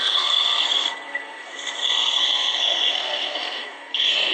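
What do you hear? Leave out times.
Straight-edge parting tool cutting into a small wooden spigot spinning on a wood lathe, parting off a turned bobble.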